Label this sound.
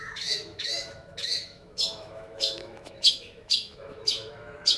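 shrike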